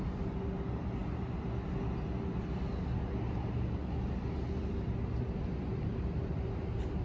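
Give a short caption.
Ferry's engines droning steadily: a low, even rumble with a thin steady hum running through it.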